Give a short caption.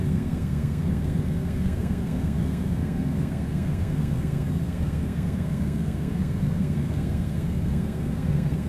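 A steady, unchanging low rumbling drone that does not rise, fall or break.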